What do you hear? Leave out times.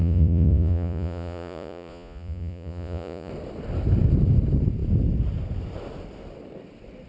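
Wind buffeting a skier's camera microphone while skiing downhill, with skis hissing over packed snow.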